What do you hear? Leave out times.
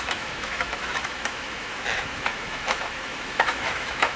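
Hands handling the clear plastic case of an LG G5 battery charging pack and taking the pack out.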